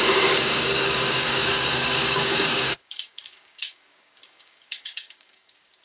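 Steel plate being ground on a homemade 2x72 belt grinder, a loud steady rasp that stops abruptly about two and a half seconds in: the edges being beveled for welding. Then a few light clicks and taps of steel pieces being handled.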